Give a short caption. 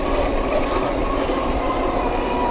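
Alba 500 W electric-bike kit motor whining steadily under way at speed.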